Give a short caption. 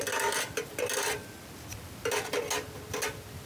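Metal objects clinking and clattering in several short clusters of knocks, each with a brief metallic ring.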